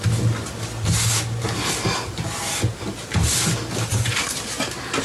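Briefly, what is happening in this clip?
Hands pressing and smoothing glued card stock onto a kraft card base: faint paper rubbing and rustling strokes with a few soft taps.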